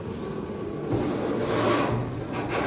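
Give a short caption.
Glass specimen jar being handled and turned on a tabletop, giving a few scraping bursts.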